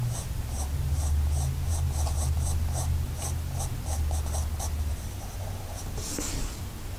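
Graphite pencil shading on drawing paper: faint, quick scratching strokes, about three a second, that stop about five seconds in.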